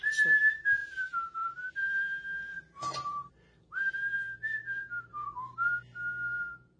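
A person whistling a slow tune of clear held notes that dip and rise, in two phrases. Between the phrases, about three seconds in, come a click and a short lower note.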